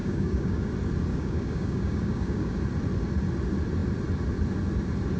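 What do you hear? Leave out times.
Freight train of tank cars and covered hoppers rolling steadily past a road crossing: a continuous low rumble of wheels on rail, heard from inside a car.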